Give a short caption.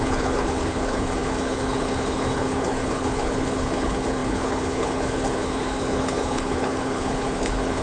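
Steady low machine hum with a constant tone and an even background hiss.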